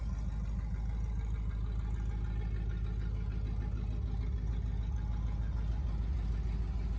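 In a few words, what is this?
van engine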